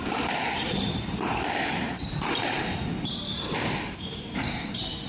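Squash rally: a squash ball struck by racquets and smacking off the walls and wooden floor, a string of sharp hits about every half second to a second, with short high squeaks of sneakers on the court floor between them.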